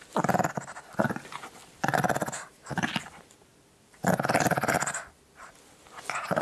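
A puppy growling in about six short, rough bouts with pauses between them, the longest lasting nearly a second about four seconds in.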